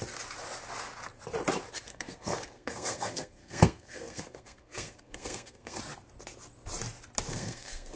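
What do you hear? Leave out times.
Sheet of heavy watercolour paper being folded and its crease pressed flat, with irregular rubbing and crackling of the paper as hands and closed scissors slide along the fold against the tabletop.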